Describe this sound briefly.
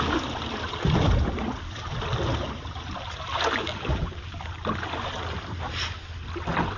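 Wind buffeting the microphone and water slapping against the hull of a small fishing boat at sea, uneven and gusty, with a few brief knocks.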